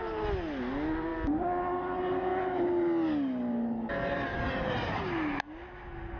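Racing sport bike engines at high revs passing close by, the pitch falling as each bike goes past, in several short passes joined by sudden cuts. Wind rumbles on the microphone underneath.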